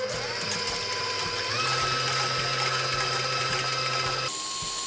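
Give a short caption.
Professional 550 HD stand mixer whisking egg whites, its motor whine climbing in pitch in steps as the speed is turned up towards medium-high.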